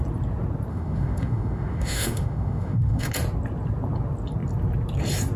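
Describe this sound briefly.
A person slurping thin glass noodles from a bowl of soup.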